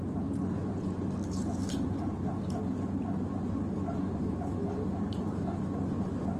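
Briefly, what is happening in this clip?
Eating rice and curry by hand: wet squishing as fingers mix the rice, and chewing.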